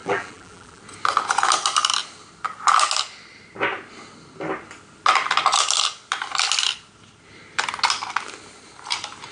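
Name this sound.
film camera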